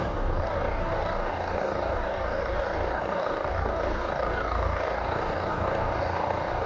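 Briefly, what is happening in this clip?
Mercedes-Benz car engine started.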